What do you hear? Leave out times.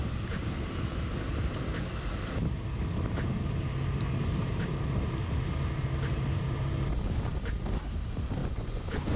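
Motorcycle running on the road, the single-cylinder engine of a KTM 390 Adventure, its note shifting as the speed changes, under a steady rush of wind on the microphone.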